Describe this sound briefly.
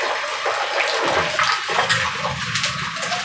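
Beaten egg sizzling in hot oil on a flat tawa: a steady frying hiss with many small crackles and pops.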